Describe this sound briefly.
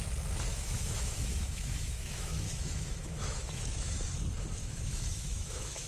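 Steady low rumble of wind buffeting the handlebar camera's microphone, mixed with mountain-bike tyres rolling fast over a damp dirt trail, with a few small knocks from bumps.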